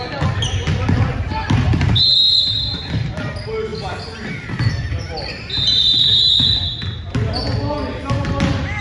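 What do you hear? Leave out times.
Basketball being dribbled on a hardwood gym floor amid indistinct voices, with many short knocks.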